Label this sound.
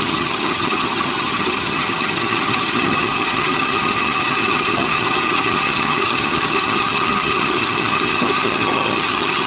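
blender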